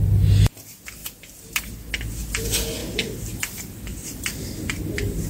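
A low rumble of handling noise that cuts off abruptly about half a second in. Then faint, scattered small clicks of metal parts and a screwdriver as the clamp screw of a steering-wheel spinner knob is worked loose.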